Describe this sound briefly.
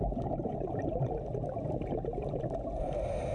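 Scuba diver's regulator breathing underwater.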